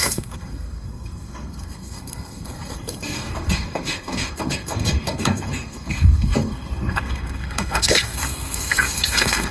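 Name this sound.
toothbrush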